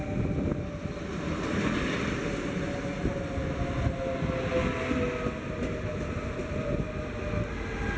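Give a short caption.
CFL Class 2200 double-deck electric multiple unit passing close by: a loud, continuous rumble of wheels on rails, with several whining tones that fall slowly in pitch as it goes past.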